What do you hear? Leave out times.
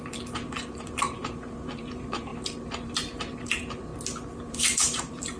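Close-miked chewing and wet mouth smacks of a person eating seaweed salad, with irregular sharp clicks.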